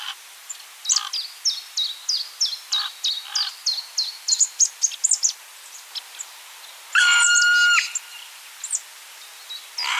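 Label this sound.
bird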